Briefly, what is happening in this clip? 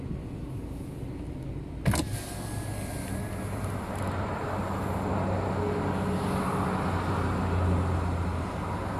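Steady traffic noise from cars and vans passing on a multi-lane expressway.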